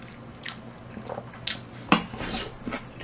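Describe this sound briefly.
Close-up eating sounds: chewing a mouthful of tteokbokki and chicken.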